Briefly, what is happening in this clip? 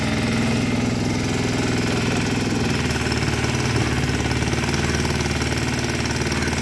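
Engine of a small movable backhoe running steadily while its digging arm works a trench, the note shifting slightly a couple of times.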